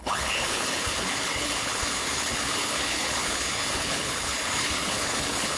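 Electric hand mixer switched on a moment in, its motor spinning up with a brief rising whine, then running steadily at speed as its beaters cream butter, sugar and egg yolks in a glass bowl.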